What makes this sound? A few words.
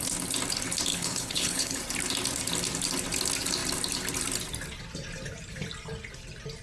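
rain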